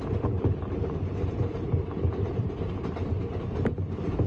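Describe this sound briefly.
R142 subway car running at speed, heard from inside the car: a steady heavy rumble with the clickety-clack of wheels over rail joints.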